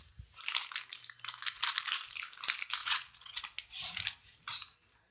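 Irregular rustling and scuffing close to the microphone: handling noise from the phone camera being moved and rubbed against hands and fabric. It thins out and grows quieter near the end.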